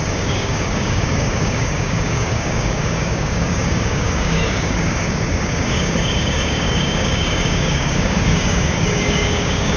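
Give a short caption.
Water gushing steadily from a burst underground pipe beside the road, mixed with passing traffic.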